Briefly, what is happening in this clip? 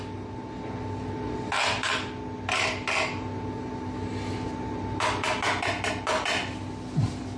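A plastic box grater with a metal face knocked repeatedly against a porcelain bowl to shake off grated orange zest.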